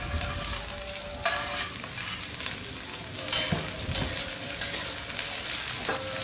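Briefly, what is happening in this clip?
Sliced chilies and onion sizzling in hot oil in a steel wok, with a metal spatula scraping and clinking against the pan as they are stirred.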